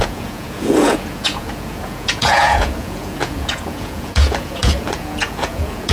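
Close-up eating sounds: wet chewing and crunching of lotus stolons, with a metal spoon clicking and scraping against a stainless steel bowl.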